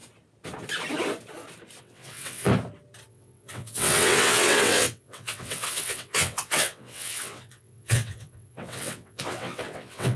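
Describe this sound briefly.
Hand work at a packing bench: a run of short rasping noise bursts.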